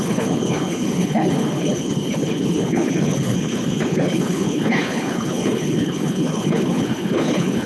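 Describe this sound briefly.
Steady low rumbling noise with irregular sharp clicks and faint steady high-pitched tones.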